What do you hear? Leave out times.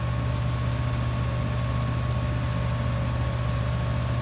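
Massey Ferguson 385's four-cylinder diesel engine running steadily under load, driving a wheat straw chopper through its PTO shaft, with the chopper running alongside.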